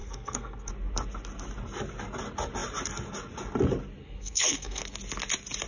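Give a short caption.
Masking tape being pulled off the roll, torn and pressed onto a clear plastic turntable dust cover.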